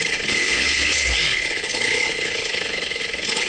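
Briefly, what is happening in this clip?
Vintage two-stroke trials motorcycle engine running at low speed as it is ridden, its note picking up briefly a few times, heard close up from the rider's own bike.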